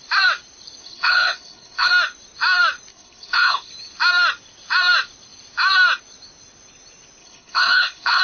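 Marmot giving a rapid series of short, harsh alarm calls, about one to two a second, with a pause of about two seconds near the end. The calls are played through a tablet's speaker.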